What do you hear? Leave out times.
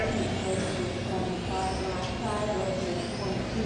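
RC touring cars racing on an indoor carpet track: their electric motors whine, rising and falling in pitch as the cars speed up and brake.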